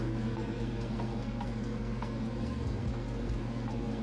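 Steady low hum of household electrical equipment, with faint, evenly spaced ticks about three a second.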